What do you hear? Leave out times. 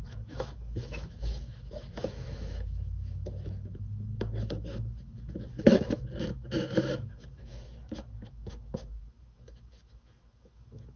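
Embroidery floss drawn through fabric stretched in an embroidery hoop, with soft rubbing, scraping and ticking as the needle is worked and the hoop is handled and turned.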